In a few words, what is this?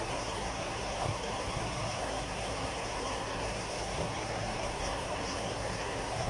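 background hum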